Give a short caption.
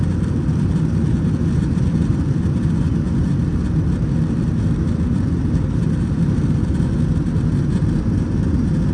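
Boeing 737 jet engines and deep rumble heard from inside the cabin over the wing as the airliner rolls on the ground.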